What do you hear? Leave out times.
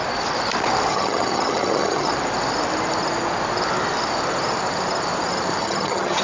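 Steady outdoor background noise with insects chirping in a faint, high, pulsing drone. A few sharp knocks cut through it.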